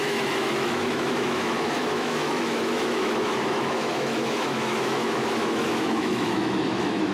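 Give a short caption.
A field of V8 Thunder Stock race cars running together at racing speed, several V8 engines heard at once, their pitch rising and falling as the cars circulate.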